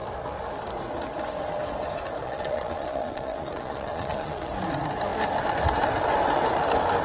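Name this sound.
model train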